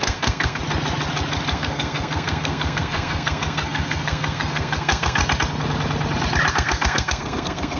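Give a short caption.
Kubota ZT155 single-cylinder diesel on a walking tractor running through a tall chrome exhaust stack, with steady, even firing pulses.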